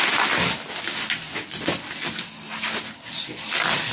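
Plastic packaging and bubble wrap crinkling and rustling as a parcel is unwrapped by hand, with louder rustles about half a second in and again near the end.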